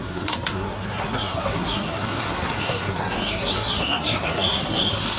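Sailboat's inboard engine running steadily, its propeller fouled with canal weed. Small birds chirp over it from about one and a half seconds in. A couple of sharp clicks come near the start.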